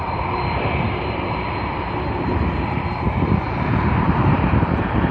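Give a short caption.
Airbus A330-200 airliner's twin jet engines running during its landing rollout on the runway, a steady rushing noise with a faint high whine. Wind gusts on the microphone.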